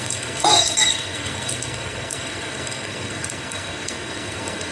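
Beaten egg frying in hot oil in a small tempering ladle, a steady light sizzle with small crackles. A single sharp metal clink comes just under a second in.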